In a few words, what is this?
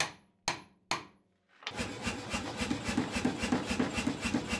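blacksmith hammer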